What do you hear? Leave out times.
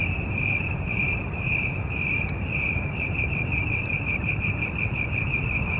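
Crickets chirping.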